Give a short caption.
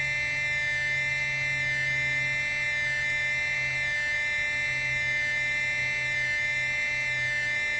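Steady electrical hum and high whine from the nest camera's audio, with a few faint ticks.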